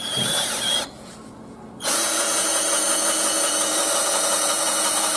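DEKO 20 V cordless drill-driver with a brushed motor driving a Torx wood screw into timber in low gear: a short run that stops about a second in, then a steady run of about four seconds as the screw sinks flush, stopping just before the end.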